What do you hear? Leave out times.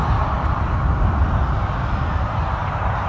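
Wind buffeting the microphone and rushing over open grassland, a steady rumbling hiss that swells and eases.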